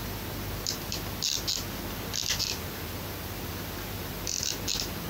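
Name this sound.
clicking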